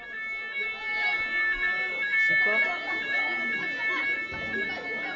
Collège Twinger, rue Ovide, Strasbourg, France - Alarm testing, collège Twinger, Strasbourg, FRANCE
Recording by the student, during an alarm test on friday morning, with ZOOM H2.
LATI Program 2017